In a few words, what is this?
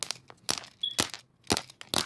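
doll handling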